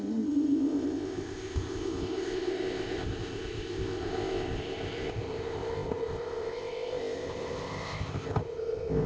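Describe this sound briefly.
2007 Kawasaki ZX-6R's inline-four with an Akrapovic Evolution exhaust, running hard at high revs, heard onboard with wind rushing over the microphone.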